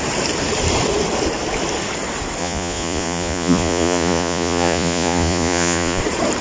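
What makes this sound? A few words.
sea waves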